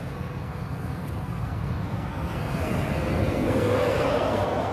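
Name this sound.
car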